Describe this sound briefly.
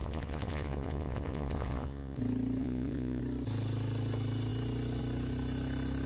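An ATV's engine running at a steady speed while riding over snow.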